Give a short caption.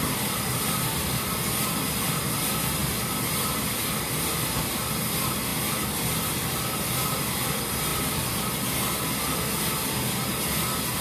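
Commercial drum coffee roaster running steadily early in a roast, its drum, burner and exhaust fan giving a constant hum with a few faint steady tones.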